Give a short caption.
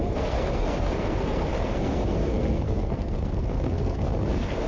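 Loud, steady rush of freefall wind buffeting a skydiver's camera microphone, strongest in the low range with no let-up.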